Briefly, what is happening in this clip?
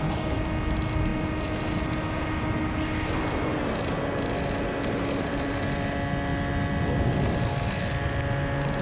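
Propeller motor of a camera-carrying RC model aircraft running in flight.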